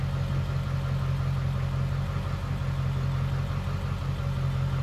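A pickup truck's engine idling steadily, with an even low hum.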